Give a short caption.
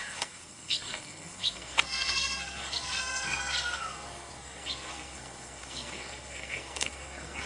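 Goats bleating: about six high bleats, several coming in pairs.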